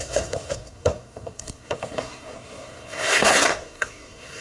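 Handling noises from a model aircraft's fibreglass fuselage nose and its brushless motor: a few light clicks and taps, then a loud half-second scrape as the fuselage is moved about three seconds in, and one last click.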